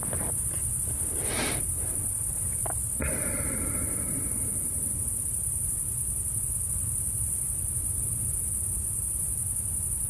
In my garden, listening to... you !
Zoom H4n + Soundman OKM II classic